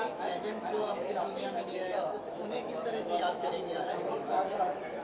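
Indistinct chatter of many people talking at once in a large room, a steady hubbub of overlapping voices.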